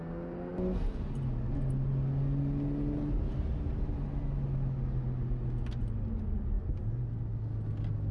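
Turbocharged Mazda RX-8's twin-rotor 13B rotary engine running under steady throttle, heard from inside the cabin. It steps up in level about half a second in and eases down a little in pitch about six and a half seconds in, with a few light clicks and rattles in the cabin.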